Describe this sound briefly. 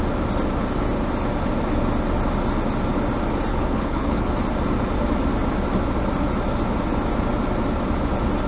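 Mercedes-Benz Citaro G articulated bus driving at a steady speed, heard from inside the passenger cabin: an even engine drone with road and running noise, without a change in pace.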